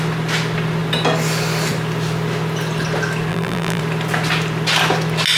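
A steady low hum, then a few sharp clinks and knocks near the end as a glass jar of pasta sauce is handled over the pot.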